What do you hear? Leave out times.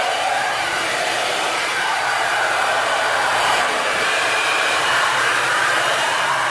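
Handheld hair dryer running continuously, blowing air through long hair as it is dried, with a steady rushing sound.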